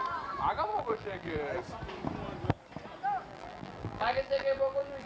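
Voices talking in short bursts, with one voice drawn out on a single held pitch about four and a half seconds in; two sharp clicks fall between them.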